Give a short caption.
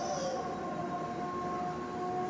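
A man's voice chanting verse in long, slowly wavering held notes into a microphone, over a steady background hiss.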